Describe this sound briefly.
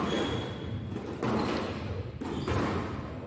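Squash rally.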